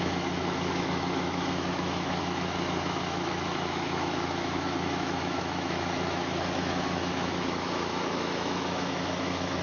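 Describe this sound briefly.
Plate compactor's small single-cylinder four-stroke petrol engine, a Honda GX160 copy, running steadily with its oil-level sensor connected and not cutting out, a sign the sensor is working.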